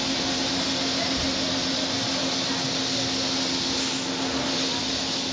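Citizen L20 Swiss-type CNC lathe running on the shop floor: a steady machine hum with a constant hiss, and a short burst of louder hiss about four seconds in.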